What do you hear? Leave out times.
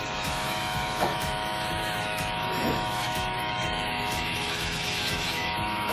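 Cordless PettingPal pet hair clippers running with a steady, even-pitched buzz while trimming the hair between a dog's paw pads.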